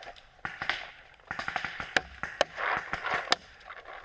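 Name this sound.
paintball marker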